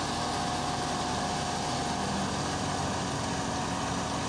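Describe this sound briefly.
Tractor-driven wheat thresher running at working speed: a steady engine drone under a constant mechanical whine from the threshing machine.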